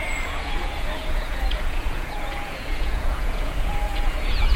(binaural) rich, peaceful ambience of a vast valley west from Funchal, overlooking Campanario.
Campanario, Portugal, 2 May 2015